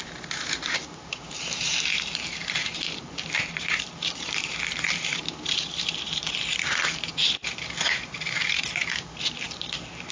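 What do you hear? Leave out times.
Thin protective backing strips being peeled off an adhesive sand-art sheet: an irregular run of crackling, tearing rasps and sharp clicks as the film pulls away from the sticky surface and the loose strips crinkle.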